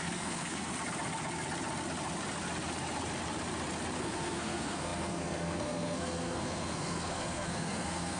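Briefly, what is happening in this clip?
Kubota combine harvester's diesel engine and threshing machinery running steadily under load while cutting rice, a constant dense mechanical din with a steady low hum.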